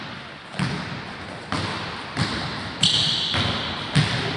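Basketball being dribbled on a wooden sports-hall floor: steady bounces about one a second, each echoing in the large hall.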